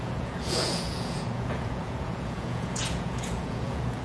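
Soft breathing through the nose and faint lip sounds of a kiss in a quiet room, with a breathy hiss about a second in and two short ones near the end.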